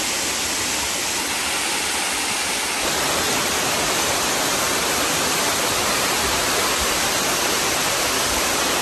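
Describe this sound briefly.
Waterfall rushing down a steep rock face, a steady noise.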